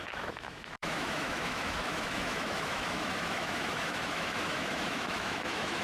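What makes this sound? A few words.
stream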